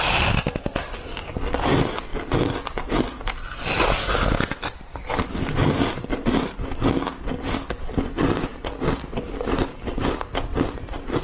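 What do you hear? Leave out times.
Close-up crunching and chewing of a block of refrozen buckwheat ice: a dense run of crisp crunches.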